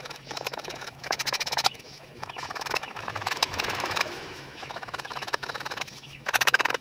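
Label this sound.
hand scraper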